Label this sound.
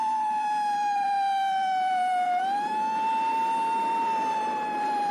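siren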